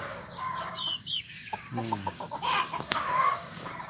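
Caged roosters clucking, with short calls scattered throughout and a sharp click about three seconds in.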